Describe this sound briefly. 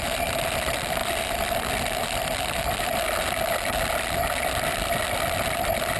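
Mountain bike ridden fast down a rough, rocky, rooty trail: continuous rattling and rumbling from tyres and frame, with wind noise, heard through a GoPro action camera.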